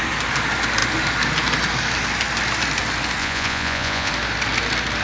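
Vintage TYCO HO-scale freight train running on the layout track, its diesel locomotives powered by a Power-Torque motor and an MU2 drive. A steady running noise with a quick, irregular patter of small clicks from the wheels on the track.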